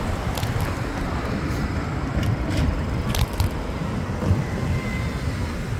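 Road traffic heard from a bicycle riding among cars: a steady, rumbling noise of passing cars. A few sharp clicks come through in the middle.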